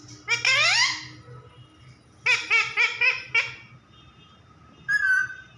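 Rose-ringed parakeet imitating human laughter: a drawn-out rising call about half a second in, then a quick run of about five short 'ha' notes a couple of seconds later, and a short squawk near the end.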